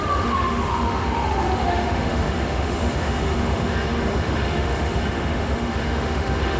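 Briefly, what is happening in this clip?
An Amtrak F59PHI locomotive's twelve-cylinder EMD 710 diesel idling steadily up close.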